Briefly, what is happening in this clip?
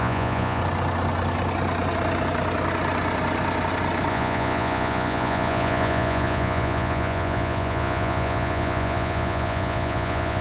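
Iseki 8020 compact tractor's engine idling steadily.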